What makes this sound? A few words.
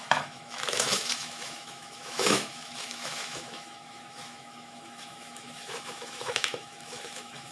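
bubble wrap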